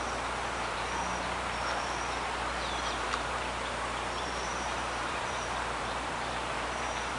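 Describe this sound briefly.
Outdoor nature ambience.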